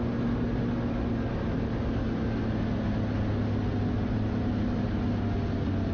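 Bass boat's outboard motor running at speed: a steady engine drone with rushing wind and water noise. It starts abruptly just after the beginning.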